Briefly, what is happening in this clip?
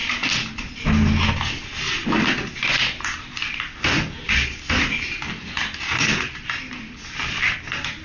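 A sheet of paper being folded and creased by hand on a wooden desk: irregular rustles and crinkles, with soft taps as the folds are pressed flat.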